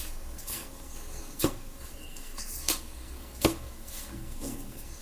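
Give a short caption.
A hand mixing dry rice flour and chopped dill leaves in a stainless steel bowl: soft, repeated rustling and scraping strokes.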